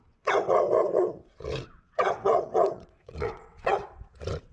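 Dogs barking repeatedly in short bursts. Near the end a brief sharp hiss: a marine air horn that has frozen up and fails to sound properly.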